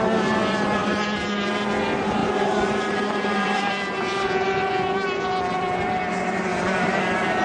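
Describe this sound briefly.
Several 350cc racing powerboat outboard engines screaming at high revs, their overlapping whines rising and falling in pitch as the boats pass and turn.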